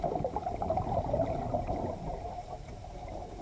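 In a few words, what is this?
water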